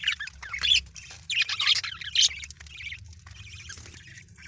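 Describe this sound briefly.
Budgerigars inside a wooden nest box squawking and chirping, many short high calls one after another.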